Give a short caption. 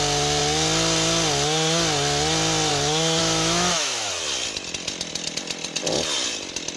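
STIHL MS251 two-stroke chainsaw cutting into a maple trunk at full throttle, its pitch dipping each time the chain bites into the wood.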